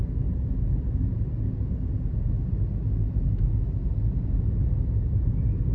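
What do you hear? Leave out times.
Steady low rumble of a moving car: road and engine noise.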